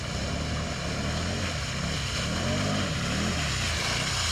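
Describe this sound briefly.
Quad (ATV) engines running.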